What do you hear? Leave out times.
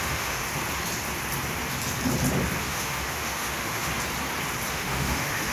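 Heavy rain pouring down in a steady hiss.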